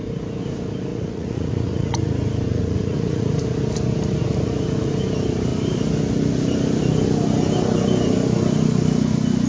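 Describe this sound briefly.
Low engine rumble of a passing motor vehicle.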